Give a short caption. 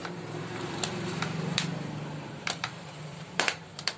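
Thin plastic water bottle crackling and clicking as it is squeezed, turned and cut with a utility knife: irregular sharp clicks, with a low steady hum underneath.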